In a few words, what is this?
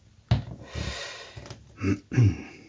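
throat clearing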